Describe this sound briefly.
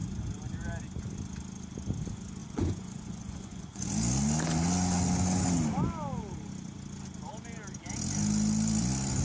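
Tracker's engine revving hard in two bursts, pitch rising and falling, with a hiss from the rear wheels spinning in sand as the two-wheel-drive SUV strains on a tow strap to pull a stuck pickup. Before the revs, a low uneven rumble with a couple of single knocks.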